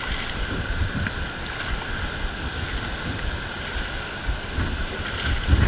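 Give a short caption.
Steady rush of water from a low weir across a creek, with a few brief knocks and rustles from a spinning rod and reel being handled.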